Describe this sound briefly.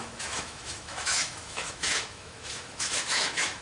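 Scattered short scrapes and knocks of hands and steel crowbars being handled at a rusty, seized blacksmith's vise.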